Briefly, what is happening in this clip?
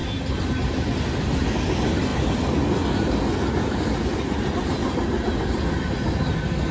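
Freight cars of a long Union Pacific mixed freight rolling past at a quick pace: a steady, loud rumble with the clatter of wheels over the rails. Crossing bells ring faintly underneath.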